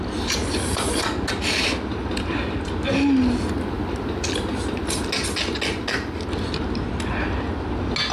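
Spoons and dishes clinking: irregular sharp clicks and knocks of metal serving spoons against glass bowls and plates during a meal eaten by hand, with mouth sounds of eating between them.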